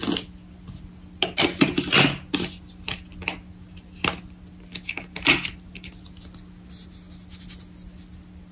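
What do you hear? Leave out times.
Plastic spice shaker of onion powder being shaken and tapped over a stainless steel bowl of raw chicken wings.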